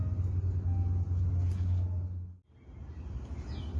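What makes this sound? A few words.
background rumble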